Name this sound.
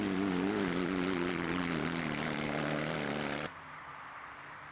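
vehicle engine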